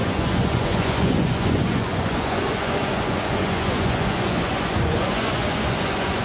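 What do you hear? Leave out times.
Quadcopter drone's propellers running with a steady high whine that wavers briefly a couple of times as it manoeuvres low overhead, over the constant rush of river rapids.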